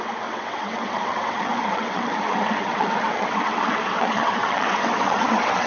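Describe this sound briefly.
River water rushing and splashing over rocks in a small cascade, a steady rush.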